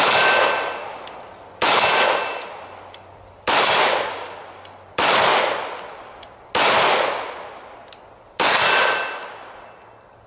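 Six shots from a semi-automatic pistol, fired about one and a half to two seconds apart. Each shot trails off in a long echo.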